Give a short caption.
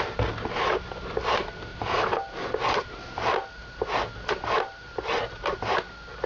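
Plastic housing of a power-extending tow mirror being pushed back and forth by hand along its slide track, giving repeated irregular scrapes and knocks. The track is stiff with salt corrosion and is being worked free with a spray lubricant.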